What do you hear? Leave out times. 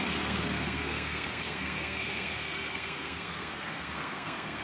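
Motor traffic passing.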